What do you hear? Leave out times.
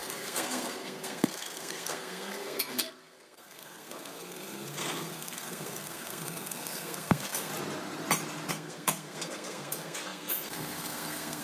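Metalworking shop noise: irregular metal clanks and knocks over a steady motor hum.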